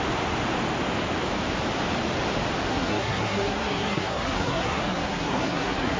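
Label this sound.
rain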